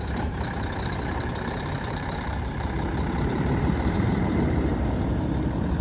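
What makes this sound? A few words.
truck engine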